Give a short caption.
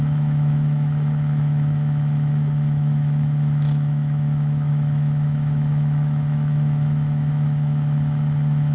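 Small single-cylinder engine of a powered hang glider running steadily at constant power during a climb, with rushing air noise and a few brief ticks.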